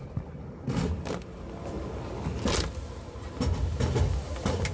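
Airport-style security X-ray scanner conveyor carrying a plastic tray on its rollers, with a steady low rumble and several sharp knocks of the tray, the loudest about two and a half seconds in.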